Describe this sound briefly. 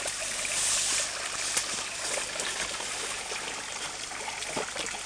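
Small stream trickling and running over stones, a steady hiss of water, with a few brief clicks now and then.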